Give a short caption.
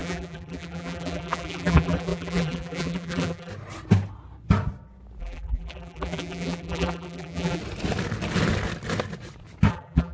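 Plastic rubbish bags crinkling and rustling as they are handled and pushed into waste-sorting chutes, with a few sharp knocks.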